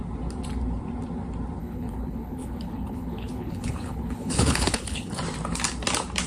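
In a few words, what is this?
plastic bag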